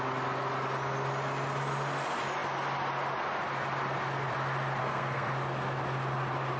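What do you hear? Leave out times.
Toyota MkIV Supra's single-turbo 2JZ-GTE straight-six cruising at highway speed through its 4-inch exhaust, heard inside the cabin as a steady low drone over road noise.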